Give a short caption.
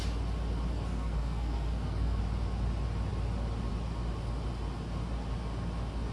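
Hankyu commuter train car standing at a platform with a steady low hum.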